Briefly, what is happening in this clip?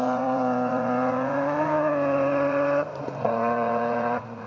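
A BMW E36 M3 rally car's straight-six engine at high revs under full throttle, climbing in pitch and dropping at each gear change as it passes.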